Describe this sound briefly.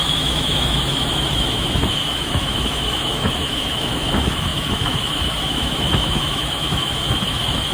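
Indoor skydiving wind tunnel running: a steady rush of air driven by its fans, with a high, even whine over a low rumble.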